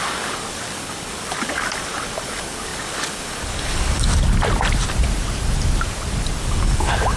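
Small splashes and drips of lake water as a fish is netted at the water's edge and the landing net is lifted out, over a low rumble that starts about four seconds in.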